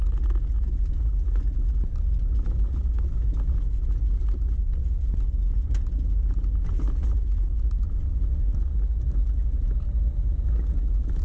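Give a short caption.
Jeep Wrangler driving along a dirt forest road.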